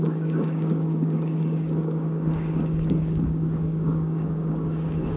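Steady low hum of a bass boat's electric trolling motor, with wind buffeting the microphone from about halfway through.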